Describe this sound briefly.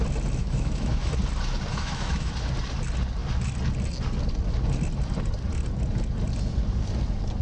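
Off-road vehicle running at low speed through an unlit rock tunnel and out onto a rough mountain track, a continuous engine and tyre rumble.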